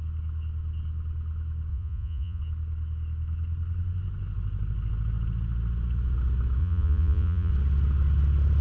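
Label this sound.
aircraft engine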